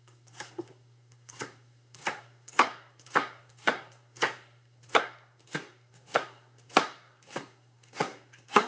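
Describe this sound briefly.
Kitchen knife chopping celery on a cutting board.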